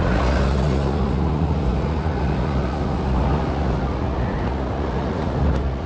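Road traffic: a car driving past, loudest about half a second in, over a steady low rumble. A single sharp click about five and a half seconds in.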